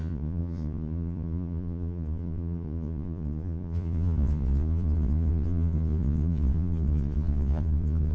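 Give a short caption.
Boeing 737 MAX 9's CFM LEAP-1B engines and landing roll, heard from the cabin.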